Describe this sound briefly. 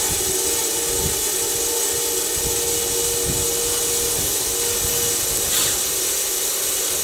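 Steady gas hiss from a trailer-mounted gas-fed test rig.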